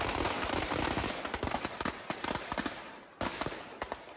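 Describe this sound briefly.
Firecrackers going off.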